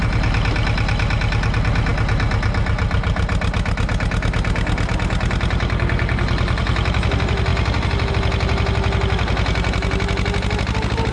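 Same tractor's diesel engine running steadily while the tractor drives along, its firing pulses even and close to the microphone.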